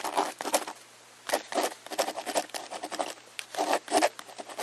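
Chalk writing on a chalkboard: scratching, tapping strokes in three or four short spurts as a maths series is written out, over a faint steady low hum.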